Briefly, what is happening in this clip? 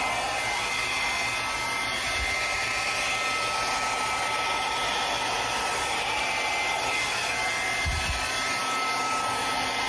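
Handheld blow dryer running continuously, a rush of air with a steady whine, blowing wet acrylic paint across a canvas to spread the colours into petals. The sound swells and dips a little as the dryer is moved over the painting.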